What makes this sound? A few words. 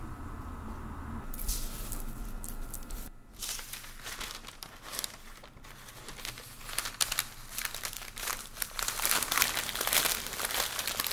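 paper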